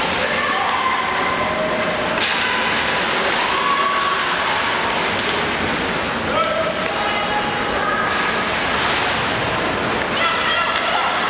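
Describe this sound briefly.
Ice hockey game sound in a near-empty rink: a steady wash of rink noise under scattered short shouts and calls from players, with a few sharp knocks along the way.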